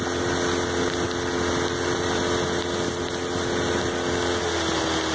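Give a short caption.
Outboard motor of a following motor launch running steadily, with wind and rain noise over the microphone.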